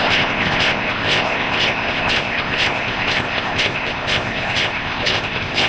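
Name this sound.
embroidery machine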